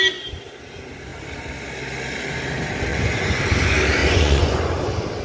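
A motor vehicle passing by, its engine and tyre noise building over a few seconds to a peak about four seconds in, then fading away. A short beep-like sound comes at the very start.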